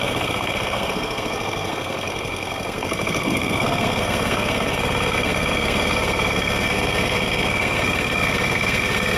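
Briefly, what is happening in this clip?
Westwood ride-on mower's diesel engine running as it moves a heavy twin-axle trailer, growing louder as it comes closer.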